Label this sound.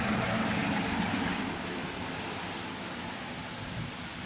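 diesel locomotive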